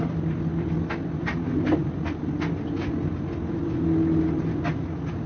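Steady low mechanical hum with a few held tones, overlaid by faint, irregular light ticks.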